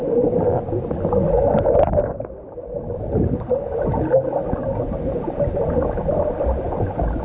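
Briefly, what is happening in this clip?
Muffled underwater sound picked up by a GoPro in its housing: a dense low rumble of water with bubbling and gurgling from swimmers' bubbles and fin kicks.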